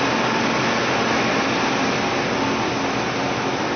kasinsky Il suono inudibile del desiderio Aprile 2007 Paesaggio Carbon
Ascoli Piceno Province of Ascoli Piceno, Italy